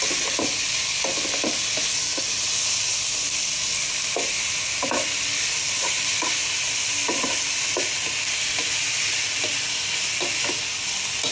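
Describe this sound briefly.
Diced pork sizzling in hot oil with fried shallots and garlic in a non-stick wok.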